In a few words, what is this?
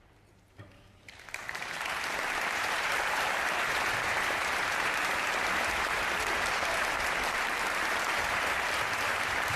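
audience applause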